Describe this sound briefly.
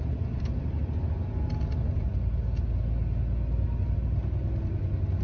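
Scania K280CB Fencer bus's six-cylinder diesel (a Scania DC07, essentially the Cummins 6.7-litre with a Scania turbocharger), heard from inside the passenger saloon, pulling away and accelerating.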